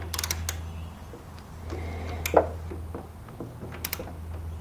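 Click-type torque wrench tightening a handlebar riser bolt: a quick run of ratchet clicks early, a single knock midway, and a sharp double click about four seconds in as the wrench breaks over at its set torque, marking the bolt as fully torqued.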